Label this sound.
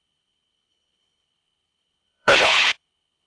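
intercom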